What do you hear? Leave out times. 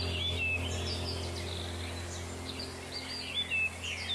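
Background ambient soundtrack.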